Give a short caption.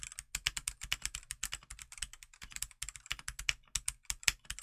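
Fast, continuous typing on a stock Redragon K673 Pro gasket-mount 75% mechanical keyboard, fitted with its stock Redragon Red linear switches and double-shot ABS OEM-profile keycaps.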